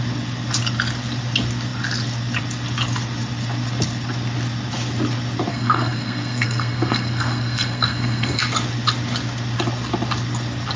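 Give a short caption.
Close-up chewing and biting of a crunchy snack stick.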